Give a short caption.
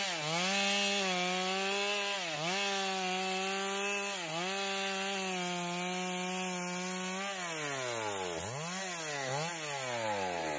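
Stihl two-stroke chainsaw ripping a log lengthwise at full throttle.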